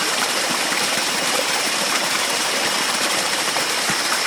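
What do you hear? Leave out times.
Steady rushing of flowing water, with a thin, steady high-pitched tone above it.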